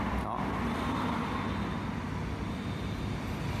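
A steady, low background noise with no distinct events, after one short spoken word.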